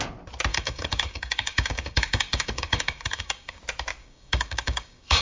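Irregular tapping of keys on a laptop keyboard, a scatter of small light clicks. It ends with one single sharp, louder knock just before the end.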